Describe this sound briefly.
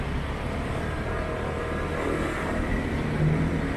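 Car driving through town traffic: a steady low engine and road rumble that swells a little now and then.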